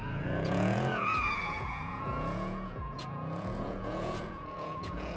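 A car drifting: its engine revs up and down about once a second while the tyres skid and squeal with a steady high tone.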